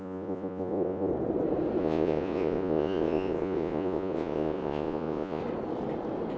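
A steady low rumbling noise with faint, short high squeaks and a few light ticks.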